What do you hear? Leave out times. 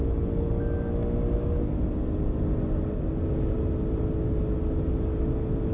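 Sports car engine accelerating at full throttle from a launch.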